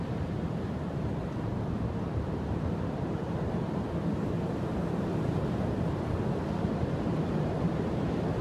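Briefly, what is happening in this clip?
Strong blizzard wind rushing steadily, with low buffeting on the microphone.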